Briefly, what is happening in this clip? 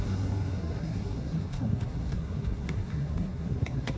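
Steady low rumble of a bicycle ride along a concrete city sidewalk.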